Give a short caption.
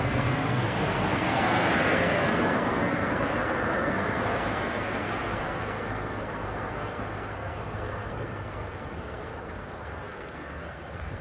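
Boeing 787 airliner's Rolls-Royce Trent 1000 jet engines at takeoff power, a steady rushing roar.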